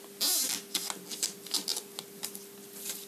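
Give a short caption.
Origami paper being folded and creased by hand: crinkling and rustling in short spells as folds are pressed flat.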